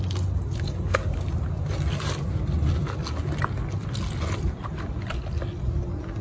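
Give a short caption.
Soapy water sloshing and splashing in a plastic gold pan as hands scrub and swish a ribbed rubber sluice mat, with scattered wet squelches and scrapes, washing the caught concentrates out of the mat.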